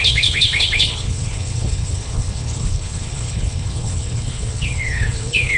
Saugerties, NY - Along the trail to Saugerties Lighthouse
Morning ambience recorded in the woods near the mouth of the Esopus Creek, on the trail out to Saugerties Lighthouse on the Hudson River.